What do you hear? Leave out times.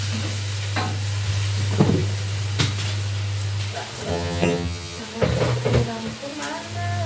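Bean sprouts and tofu stir-frying in a pan: a steady sizzle with the scrapes and clicks of a spatula stirring.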